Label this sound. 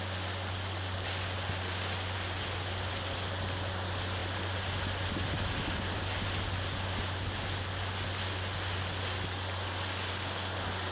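wind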